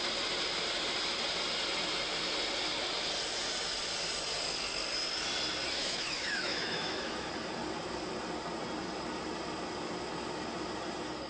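Makita LS1219L 12-inch (305 mm) 1800 W sliding miter saw running with a steady high whine while its blade cuts through a bark-covered log round. The sound drops a little about two-thirds through and fades out near the end.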